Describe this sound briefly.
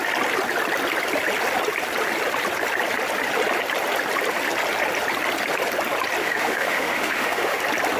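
River current flowing and babbling past stones close to the microphone, a steady even rush of water.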